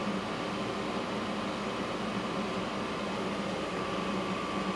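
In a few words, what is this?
HVAC unit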